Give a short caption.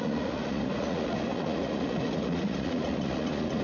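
Train running on the rails, heard from the window of a moving Cravens coach: steady wheel and running noise throughout.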